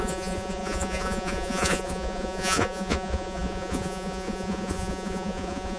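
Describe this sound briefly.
Wire brushes clinking and knocking as they are picked through in a steel tool box and tried against the valve seats of a cast-iron cylinder head.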